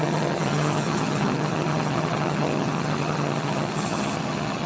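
Ford F-150 engine idling steadily, heard up close. The engine is running lean on both banks (codes P0171 and P0174), from a suspected vacuum leak.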